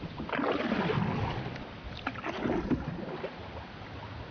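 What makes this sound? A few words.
paddle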